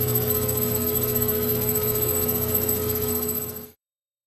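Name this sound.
acoustic guitar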